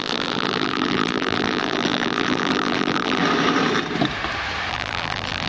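Garbage disposal motor running steadily as it grinds pumpkin seeds with water, then stopping about three and a half seconds in, leaving a quieter steady background.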